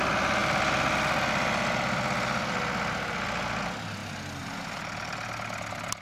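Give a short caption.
Fendt tractor running steadily as it pulls a PTO-driven rotary hay rake through cut hay.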